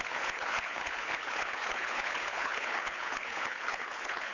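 A large audience applauding with dense, steady clapping.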